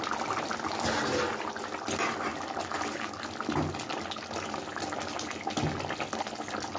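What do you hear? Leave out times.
Barbecue sauce simmering in a pot, bubbling steadily, while a spoon stirs through it and knocks against the pot a few times.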